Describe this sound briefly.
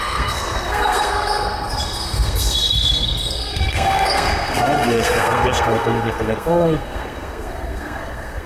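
A basketball bouncing on a sports-hall floor during live play, with players and coaches shouting on court; the voices and bounces ring in the big gym.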